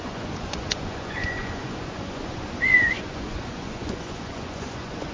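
Two short whistled notes, the first held steady, the second louder and wavering in pitch, with two sharp clicks just before the first.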